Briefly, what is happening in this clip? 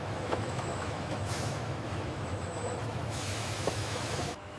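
Assembly-line machinery running steadily, with sharp clicks and a thin high whine that comes and goes.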